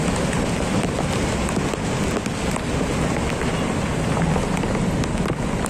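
Heavy rain falling, with many irregular sharp ticks of drops striking close by, over a steady low rushing noise.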